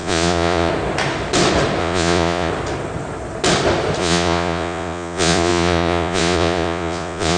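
Fireworks going off: about nine sharp bangs at irregular intervals, each followed by a long, fading echo.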